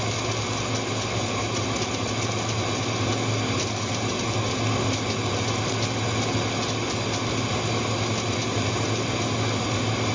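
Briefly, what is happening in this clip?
Lincoln Electric submerged arc welding system running while flux is laid around the torch: a steady machine hum.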